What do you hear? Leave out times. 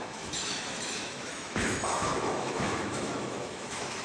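Tenpin bowling alley lane noise: bowling balls rumbling down the wooden lanes.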